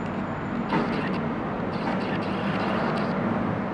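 Steady low rumble and hiss of background noise, with a single sharp click about a second in.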